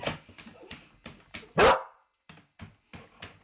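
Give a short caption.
Border Collie puppy gives a short rising whine.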